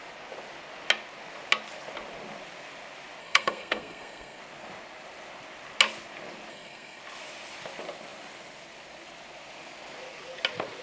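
Sliced peppers, apple, onion and carrot sizzling in oil in a cauldron, with a spoon knocking sharply against the pot several times as the vegetables are stirred.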